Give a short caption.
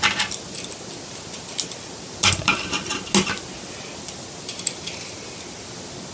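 Hard plastic K'NEX pieces clicking and knocking as the propeller assemblies are snapped onto the model airplane's wing: a scattering of short, sharp clicks, about eight in all.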